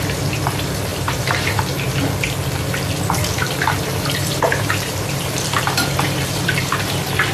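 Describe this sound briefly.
Breaded chicken lollipops deep-frying in hot oil: a steady sizzle with many scattered crackling pops.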